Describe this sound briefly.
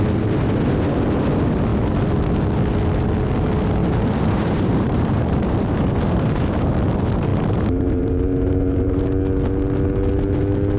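Motorcycle ridden at speed, with heavy wind noise on the microphone over the engine, whose note climbs slowly as the bike accelerates.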